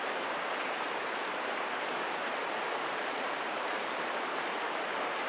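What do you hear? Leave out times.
Steady rain hiss, even and unbroken, growing slightly quieter over the stretch.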